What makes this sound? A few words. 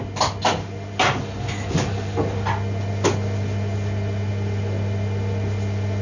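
train cab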